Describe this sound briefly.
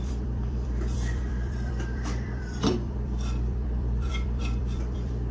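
Dried herbs rustling as they are tipped from a ceramic bowl and pushed through a metal canning funnel into glass jars.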